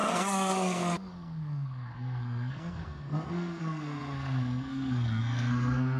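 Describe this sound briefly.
Rally car engines at full throttle, revving hard through the gears, their pitch climbing and dropping again and again as the cars accelerate and brake for bends. The sound changes abruptly several times as one car gives way to another, including Mk2 Ford Escorts.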